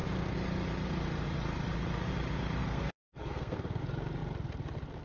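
A small engine running steadily. The sound cuts out completely for a split second about three seconds in, then resumes with a more uneven, pulsing note.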